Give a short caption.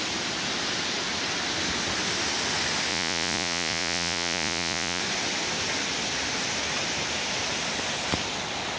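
Waterfall and stream water rushing in a steady hiss.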